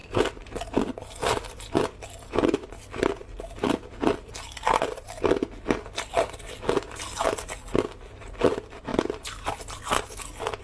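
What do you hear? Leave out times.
Hard, clear ice being bitten and chewed.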